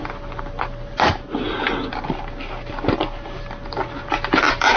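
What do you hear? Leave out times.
Motorcycle helmet cheek pad being pulled out by hand: foam and fabric rustling and scraping.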